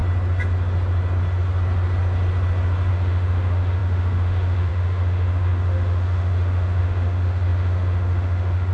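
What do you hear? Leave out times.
A diesel locomotive's engine running with a loud, steady low drone that holds unchanged throughout.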